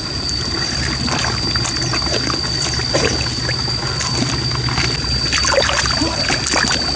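Hands groping and scooping through shallow muddy stream water, with small trickles, sloshes and squelches of wet mud. A steady high whine sounds over it.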